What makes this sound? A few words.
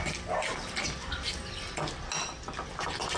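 rooster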